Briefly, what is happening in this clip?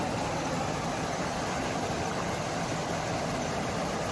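Road traffic with vehicle horns honking several times.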